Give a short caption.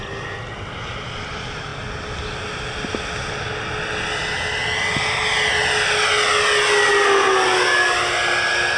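The twin electric motors and propellers of a 63-inch Motion RC P-38 Lightning model plane whine steadily in flight. The sound grows louder as the plane comes in on a low pass.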